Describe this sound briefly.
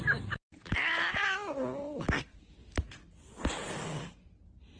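A fluffy white colourpoint cat gives a wavering yowl that falls in pitch.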